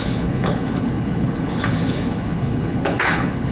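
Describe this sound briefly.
Scattered light clicks and taps from hands working at the base of a homemade Stirling engine.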